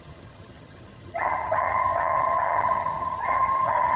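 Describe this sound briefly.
Russian hounds baying on a trail.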